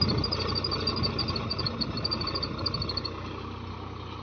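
Diesel tractor engine running steadily while pulling a rotavator through the field's soil, growing fainter as the tractor moves away. A bird chirps rapidly and high in the background until about three seconds in.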